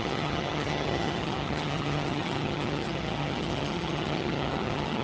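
Subway train running, a steady, even noise heard from inside the carriage, heaviest in the low range.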